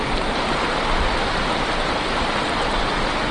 太麻里溪, 台東縣金峰鄉 - Stream sound
Stream sound
Binaural recordings
Sony PCM D100+ Soundman OKM II